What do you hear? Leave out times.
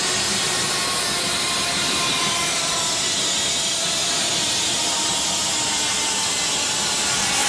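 Water-powered circular saw: the saw and its drive run with a steady hum.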